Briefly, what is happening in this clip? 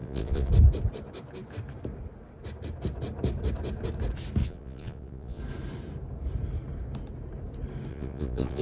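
A coin scraping the latex coating off a scratch-off lottery ticket.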